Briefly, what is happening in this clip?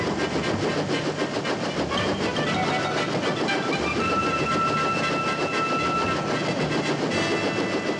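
A small bubble-canopy helicopter running on the ground with its main rotor turning: a rapid, steady chopping and engine clatter.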